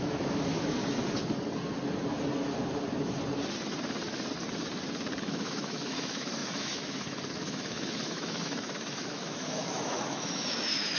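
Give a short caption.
Carrier flight-deck aircraft noise.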